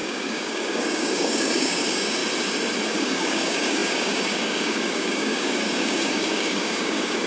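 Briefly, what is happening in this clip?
Electric S-Bahn train heard from inside the carriage, its traction motors whining in a steadily rising pitch as it gains speed, over wheel-on-rail noise.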